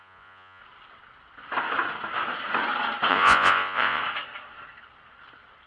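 A vehicle passing by: a noise that swells about one and a half seconds in, is loudest near the middle with two sharp clicks, and fades away about a second later.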